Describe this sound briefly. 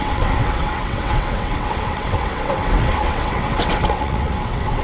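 Wind buffeting the microphone of a camera mounted on a moving road bike, with the tyres rolling on asphalt, a steady noise that is heaviest in the lows. A faint steady whine sits underneath.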